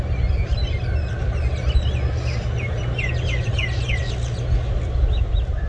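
Wild birds calling, with a quick run of short repeated chirps about halfway through, over a constant low rumble.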